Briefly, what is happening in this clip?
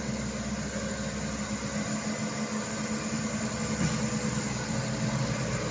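Heavy diesel truck engine running at low speed as a loaded truck creeps through mud on a hill, growing louder.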